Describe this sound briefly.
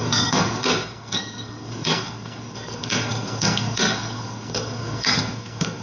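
Glass beer bottles clinking and knocking together inside a cardboard beer case as a cat paws and bites at them through the handle hole, in irregular sharp knocks.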